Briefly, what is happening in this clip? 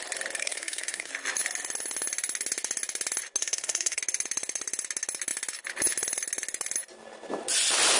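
A chipping hammer working slag off a fresh weld on square steel tubing, a rapid run of ticks and scrapes.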